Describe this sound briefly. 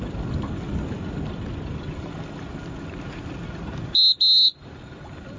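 Sailing race start horn sounding a countdown over steady wind and water noise.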